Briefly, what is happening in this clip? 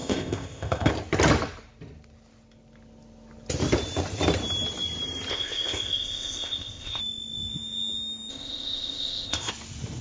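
Doors of a KVB Stadtbahn car (cars 2031–2035) working.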